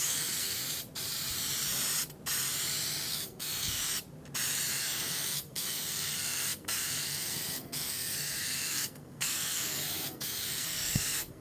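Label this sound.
spray can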